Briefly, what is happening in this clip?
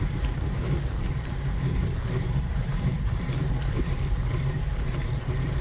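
Steady low rumble of wind and road noise on the microphone of a road bike climbing, with a few faint ticks scattered through it.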